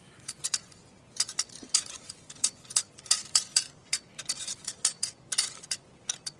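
Garden rake being dragged through loose compost soil, its tines scraping and clicking in quick irregular strokes as soil is raked over to bury waste. The strokes are sparse at first, then come several a second.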